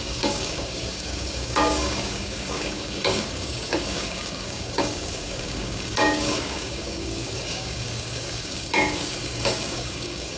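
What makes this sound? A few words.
wok stirring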